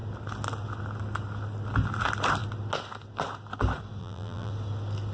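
White slime being stretched and pressed by hand, making a string of sharp pops and clicks, a few at first and then louder and closer together between about one and a half and three and a half seconds in.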